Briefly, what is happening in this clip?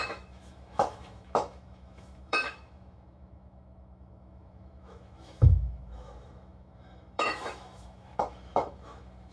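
Two kettlebells held at the chest knocking and clinking against each other in a series of sharp metallic knocks.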